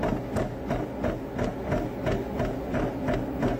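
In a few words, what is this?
workout impacts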